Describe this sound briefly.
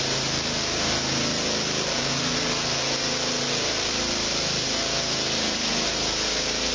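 Floor-screeding machinery running steadily: an engine's even hum under a constant hiss.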